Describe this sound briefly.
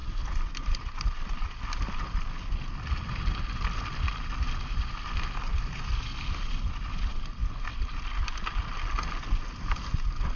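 Mountain bike ridden along a dirt trail: a steady low rumble of wind and ride vibration on the microphone, with a steady high hum and scattered small rattles and clicks from the bike over the trail surface.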